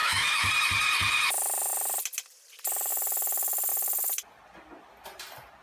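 Honda Magna 250's electric starter cranking its 250 cc V-twin in two bursts, the first starting with a regular chugging and then turning to a steady whirr. The engine does not catch.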